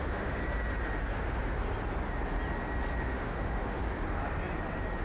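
Steady city ambience: a constant low rumble of traffic noise.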